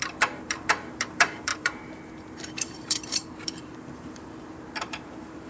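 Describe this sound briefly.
Pliers and steel parts clicking and clinking as a motorcycle's throttle cable bracket and carburetor linkage are bent and adjusted by hand.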